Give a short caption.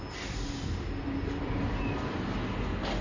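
New Routemaster hybrid double-decker bus running close by with a steady low hum.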